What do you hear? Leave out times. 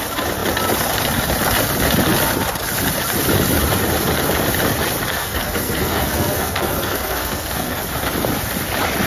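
Skiing downhill on groomed snow: wind rushing over the microphone and skis hissing over the snow, swelling and easing with the turns.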